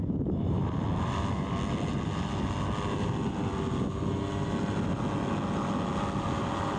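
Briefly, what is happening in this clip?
Paramotor trike's engine and propeller running in flight, the pitch rising and falling as it swings around and passes close by, with wind noise on the microphone.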